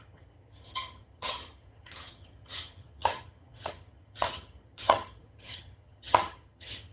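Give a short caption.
Zucchini being twisted through a Tupperware Spirali hand-held spiral slicer with the coarse insert. A couple of knocks come first.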